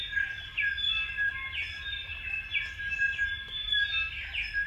Kennedys Bush, Christchurch, New Zealand - Dawn chorus at Sign of the Bellbird
MKH 34/40 m-s